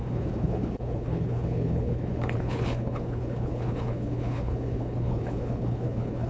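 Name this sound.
hum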